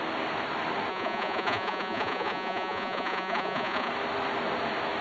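Large wall-mounted gym fans running: a steady, loud rushing noise with a faint hum.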